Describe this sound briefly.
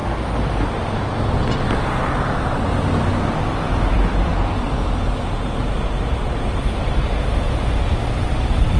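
Road traffic: vehicles passing one after another on a city road over a constant low rumble.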